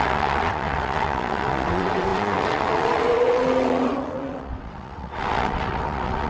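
Mercedes-AMG CLS 53 driving on a road: steady tyre and wind noise, with its turbocharged inline-six engine rising in pitch as it accelerates from about one and a half seconds in. The sound drops away briefly near the middle, then the steady road noise returns.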